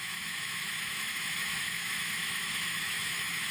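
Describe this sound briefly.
Steady wind rush over a Cessna 172RG Cutlass's tail in flight, with the low drone of its four-cylinder Lycoming engine and propeller underneath.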